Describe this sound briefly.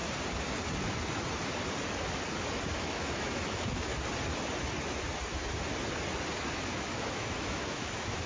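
Fast creek water rushing and splashing over rocks in white-water rapids, a steady loud hiss.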